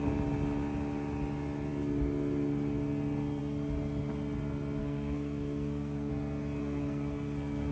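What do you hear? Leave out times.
Boat's outboard motor running steadily at speed, an even engine drone.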